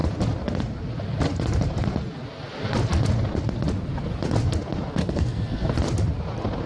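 Aerial fireworks bursting in a rapid, irregular barrage of bangs and crackles over a continuous low rumble.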